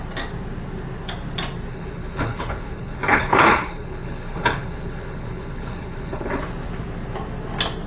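Wrenches clinking and clanking on a gas-line fitting and the stove's sheet-metal burner tray as the line is loosened, in scattered short metallic clicks, with a louder double clank about three seconds in.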